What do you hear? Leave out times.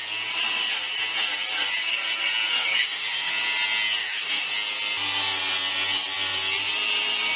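A handheld grinder with an abrasive cut-off wheel cutting through the steel shell of the stock driveshaft center support bearing carrier, a steady loud grinding with a whining tone.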